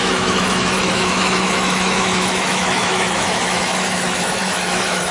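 Semi truck's diesel engine running loud and steady under full load as it pulls a weighted sled on a dirt track, its pitch held level.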